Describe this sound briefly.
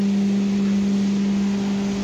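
Hydraulic pump test bench starting up.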